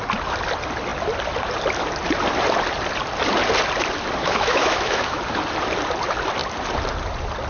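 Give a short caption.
Aquarium water gurgling and trickling as a steady hiss with irregular swells.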